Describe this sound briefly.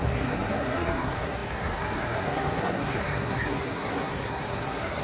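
Two coupled EN78 electric multiple units running past.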